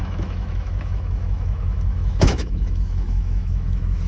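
Diesel engine running steadily with a low rumble. About two and a half seconds in there is a single sharp knock as the pickup's cab door shuts, plus a couple of faint clicks.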